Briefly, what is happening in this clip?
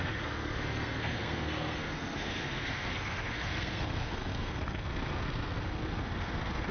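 Small kart engine running hard at racing speed, heard close up from on board the kart, steady throughout with small dips as the driver lifts.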